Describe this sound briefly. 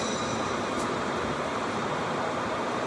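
Steady machinery running noise in a factory hall that builds metal-sheet roll forming machines, with a few brief sharper sounds on top.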